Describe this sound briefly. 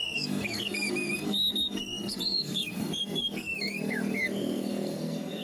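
Oriental magpie-robin of the black-bellied 'kacer poci' form singing.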